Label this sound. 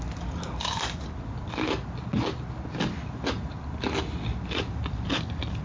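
chewing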